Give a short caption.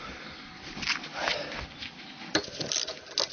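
Metal hand tools clinking and knocking on the motorcycle's fittings as bolts are worked loose.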